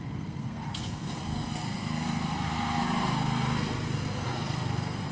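A distant engine hum that swells to its loudest about two and a half to three and a half seconds in, then eases off.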